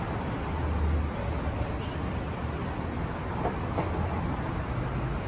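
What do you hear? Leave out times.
Downtown street traffic: a steady low rumble of passing vehicles and city hum.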